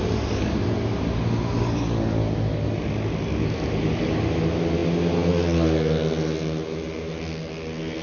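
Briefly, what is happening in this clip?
Heavy road traffic passing close by: trucks, buses and motorcycles going past one after another, engines running and tyres on the road.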